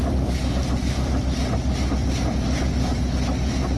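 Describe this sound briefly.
Borewell drilling rig's engine running steadily while a hard jet of water and spray rushes out of its discharge pipe. The freshly completed bore is being tested for water flow.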